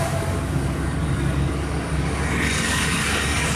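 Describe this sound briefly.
Steady road and engine rumble heard inside a moving car's cabin on a highway, with other vehicles swelling past.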